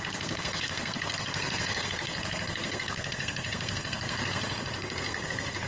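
A small engine running steadily with a rapid, even beat of more than ten pulses a second.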